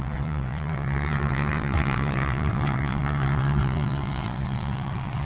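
A steady engine hum that swells louder in the middle and eases off near the end.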